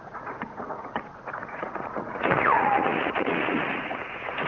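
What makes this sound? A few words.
gunfire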